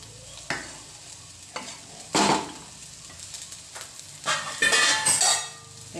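Wooden spatula stirring and scraping rice in a non-stick kadhai: a sharp click about half a second in, then two separate scraping strokes, the longer one near the end.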